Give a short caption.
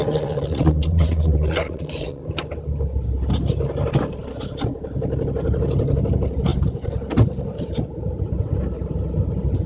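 BMW X5 xDrive35d's six-cylinder turbodiesel running under load, heard from inside the cabin as the SUV pushes uphill through deep snow. Frequent sharp crunches and knocks come from the tyres and body working through the snow.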